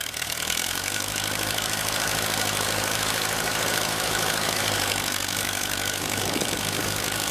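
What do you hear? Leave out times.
Ford 2N tractor's four-cylinder flathead engine started cold on its six-volt system.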